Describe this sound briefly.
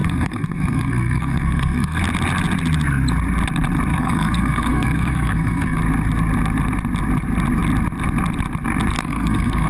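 Quad bike (ATV) engine running steadily while riding.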